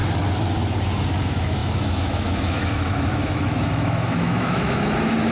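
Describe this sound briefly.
Stock car engines running at a steady, loud drone.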